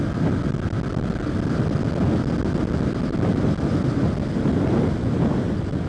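Heavy wind rushing over the microphone of a Yamaha MT-15 motorcycle riding at about 90 km/h in sixth gear, with the bike's 155 cc single-cylinder engine running under it. The rumble stays steady throughout.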